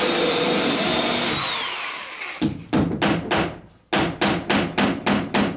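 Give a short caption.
Power drill boring nail holes through the planking into a rib.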